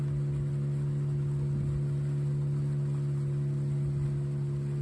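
Outboard motor of a wooden river boat running at a steady cruising speed, with an even drone.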